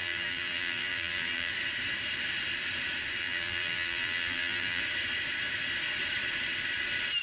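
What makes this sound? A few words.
gas turbine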